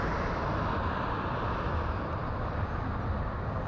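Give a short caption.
Steady road traffic noise from cars on a wide multi-lane street.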